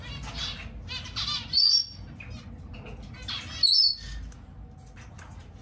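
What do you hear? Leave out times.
Small aviary finches chirping and chattering, with four sharp, loud calls spread through.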